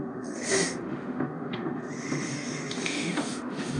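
A short, breathy sniff or exhale close to the microphone about three quarters of a second in, then faint hiss with a few small clicks of hands working the clay.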